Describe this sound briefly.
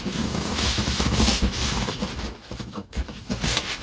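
Foam packing blocks and a cardboard carton rubbing, squeaking and scraping as a printer packed in foam end-caps is slid out of its box.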